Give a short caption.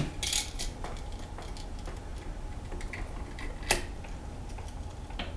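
Needle-nose pliers and stiff copper wire being handled while wire ends are bent into hooks and fitted onto a wall switch's terminal screws: scattered small metal clicks and light rustling.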